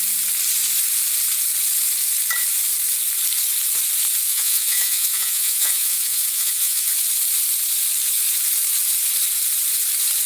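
Oil-coated chicken strips searing in a nonstick frying pan over medium-high heat: a steady sizzle, with a few faint ticks.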